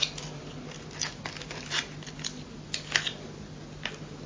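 Paper coffee-filter leaves and floral stem tape being handled and wrapped around wire stems: a string of short, faint crackles and rustles. A low steady hum runs underneath.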